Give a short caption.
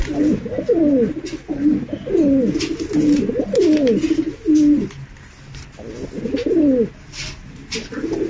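Mukhi fancy pigeons cooing: a steady string of low coos, each falling in pitch.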